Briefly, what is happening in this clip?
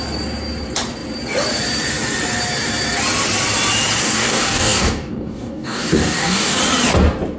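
Cordless power screwdriver running in long stretches, its motor whine shifting in pitch as it drives screws that fix a door stopper's wall plate to a door.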